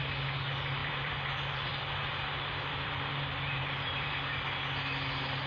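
Car driving on a wet road, heard from inside the cabin: a steady hiss from the wet road and rain, with a low engine hum beneath.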